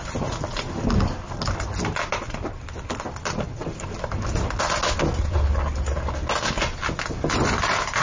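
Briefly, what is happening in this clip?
Wire grid panels of a guinea pig cage rattling and clinking as they are handled and joined at the corners, with irregular clicks and knocks as the connectors are snapped on.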